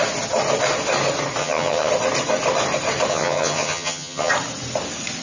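Wooden spatula stirring and scraping a thick besan-and-ghee mixture around a nonstick pan as it roasts, with a faint sizzle underneath; the stirring eases off about four and a half seconds in.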